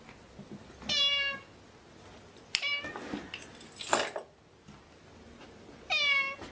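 Orange tabby cat meowing three times in short, clear calls: at the start, about a second in, and near the end. Between the second and third meows come a few sharp clicks and a short noisy burst.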